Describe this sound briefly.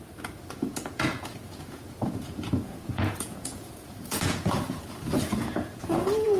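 Tissue paper and a gift bag rustling and crinkling as a present is unpacked by hand.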